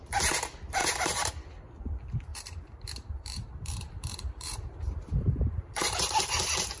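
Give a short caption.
Lancer Tactical M4 SD electric airsoft rifle (AEG) firing on full auto.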